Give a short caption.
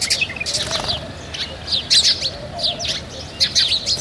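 A flock of house sparrows chirping busily, many short chirps overlapping.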